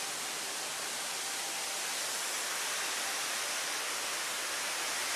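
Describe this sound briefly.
Rushing water of a rocky mountain stream with small cascades, a steady loud hiss of water.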